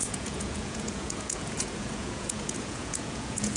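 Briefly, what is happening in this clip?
Small plastic clicks and taps from a plastic capsule-toy figurine being handled.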